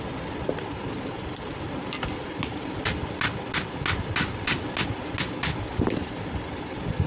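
Small hammer tapping on a stand fan motor's ball bearing and its metal end housing: about a dozen sharp metallic strikes, roughly three a second, that stop a little past the middle.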